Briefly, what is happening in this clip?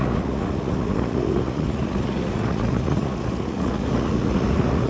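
Steady roar of wind on the microphone of a bicycle rider moving through city traffic, mixed with the engines of surrounding cars, trucks and motorcycles.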